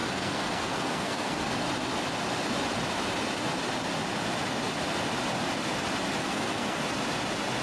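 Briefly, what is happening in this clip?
Mountain waterfall: white water pouring steadily down a rocky cascade and breaking over boulders, a loud, even rush.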